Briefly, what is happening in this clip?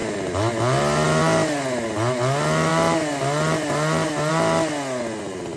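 Ryobi top-handle chainsaw's small two-stroke petrol engine being test-run.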